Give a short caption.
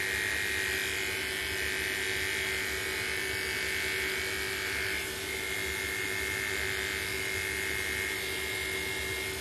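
Electric dog grooming clippers running steadily as they cut through a dog's coat.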